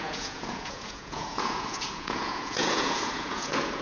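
Medicine ball thrown and caught during a tennis conditioning drill, with one loud slap of the ball about three seconds in, a lighter thud near the end and footsteps on the court. The sounds echo in a large indoor hall.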